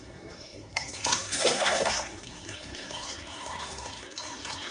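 Water splashing in a plastic basin as a soaked English Angora rabbit is handled and lifted out. It is loudest for about a second and a half around a second in, then softer, with water dripping off the fur back into the basin.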